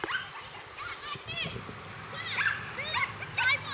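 A dog yipping and barking in short, high-pitched calls, coming in several quick clusters through the few seconds.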